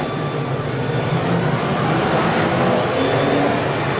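Stock car racing engines running laps on a short oval track: a steady drone of several engines, with the pitch shifting a little late on as cars pass.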